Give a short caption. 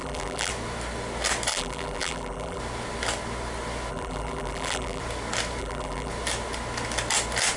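A 3x3 speedcube being turned one face at a time at an unhurried, irregular pace, as when a scramble is applied before a timed solve: separate plastic clicks, now and then two in quick succession.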